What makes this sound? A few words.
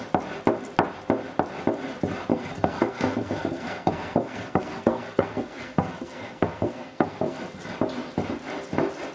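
baking dish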